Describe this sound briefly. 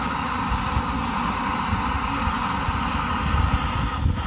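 Backpacking gas canister stove burning under a pot of water, a steady roaring hiss as the water heats for coffee.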